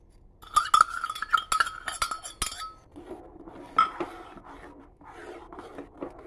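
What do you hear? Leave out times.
Steel spoon and glass clinking against a steel saucepan as sugar is stirred into water.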